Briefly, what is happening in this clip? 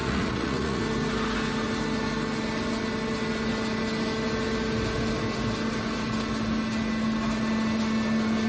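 Hydraulic scrap metal baler's power unit running, a steady pitched hum that grows stronger and weaker a few times as the load on the pump changes.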